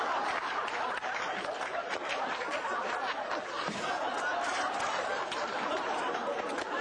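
Many people laughing and chattering at once, a steady mass of overlapping voices and snickers with no single voice standing out.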